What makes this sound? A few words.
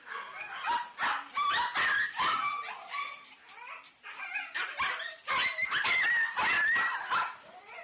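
dogs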